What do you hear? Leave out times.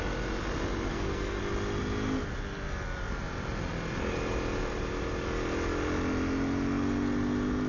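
KTM RC390's single-cylinder engine running under way, its pitch climbing slowly and dropping back several times with the throttle. A steady low rush of wind and road noise runs underneath.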